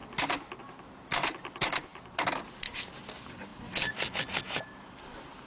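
Vintage Corona Standard manual typewriter being typed on: keys and type bars striking the platen in uneven single clacks, then a quick run of five or six strokes about three and a half seconds in.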